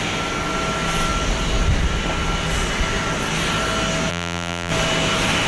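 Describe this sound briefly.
Airbus A321 jet airliner during pushback: a steady jet whine made of several held tones over a low rumble.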